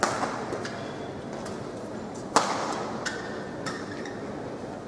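Badminton rackets striking the shuttlecock during a singles rally: three sharp, loud hits about two and a half seconds apart, with fainter clicks and brief squeaks between, over the steady hum of a sports hall.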